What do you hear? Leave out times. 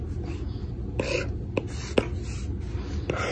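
Apple Pencil with a replacement fine-point tip tapping and stroking on an iPad's glass screen: sharp clicks scattered throughout.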